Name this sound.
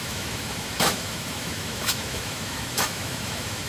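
knock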